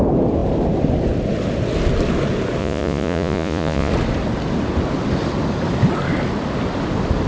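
Steady rush of whitewater from a river rapid, with wind buffeting the microphone. The sound is dull and muffled at first and opens up to a fuller hiss about one and a half seconds in.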